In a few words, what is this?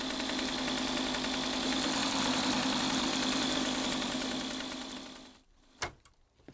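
engine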